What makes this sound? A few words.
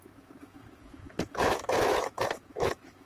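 sewing machine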